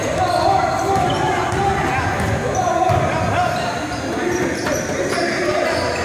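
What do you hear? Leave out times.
A basketball being dribbled on a hardwood gym floor during a game, with players' footsteps and indistinct shouting voices in a large gym.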